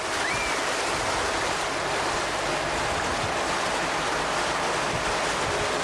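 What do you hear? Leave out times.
Steady rush of wind and water from a motorboat under way, with a low steady engine hum underneath.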